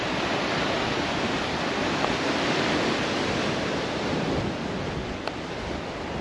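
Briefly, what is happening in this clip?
Sea waves washing against a rocky shore, mixed with wind rushing over the microphone; the rushing swells and eases and changes abruptly a few times.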